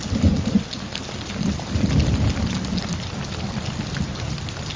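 Heavy rain falling, with deep rumbles swelling and fading underneath.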